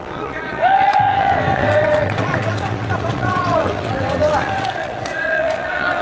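A sharp pop at the start, fitting a pitched ball landing in the catcher's mitt. From about a second in, several voices shout long, drawn-out calls across the ballpark.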